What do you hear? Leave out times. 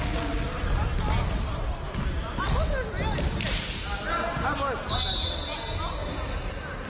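Volleyballs being hit and bouncing on a wooden sports-hall floor during team warm-up, with frequent sharp strikes, short high squeaks of shoes on the court, and indistinct chatter of players in a large hall.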